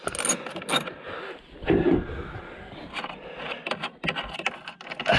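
Ratchet socket wrench working a 10 mm bolt: a scatter of sharp clicks and knocks, the loudest knock about two seconds in.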